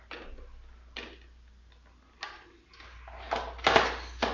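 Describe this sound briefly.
Scattered light clicks and taps of a screwdriver and small parts against the plastic base of a Cuisinart DCG-20N being taken apart.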